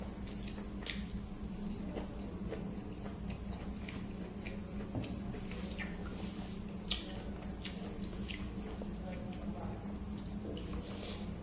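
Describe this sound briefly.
A chirping insect: a high-pitched trill pulsing rapidly and evenly. Under it run a low steady hum and soft, scattered wet clicks and smacks from rice and gravy being mixed by hand and eaten.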